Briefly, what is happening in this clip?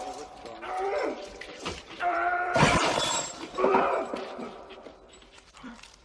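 A man's wordless grunts and moans.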